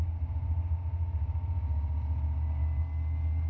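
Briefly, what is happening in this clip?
1991 Honda NSX's mid-mounted 3.0-litre V6 heard from inside the cabin at track speed, its note rising and falling through the corners over heavy road and wind rumble.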